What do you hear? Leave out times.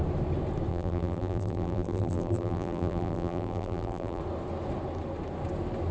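Steady loud wind and road noise inside a car driving at highway speed.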